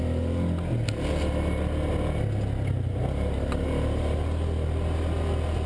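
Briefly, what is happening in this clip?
Yamaha Rhino side-by-side's single-cylinder engine running under load on a rough dirt trail, its pitch rising and falling as the throttle is worked. A few sharp knocks are heard.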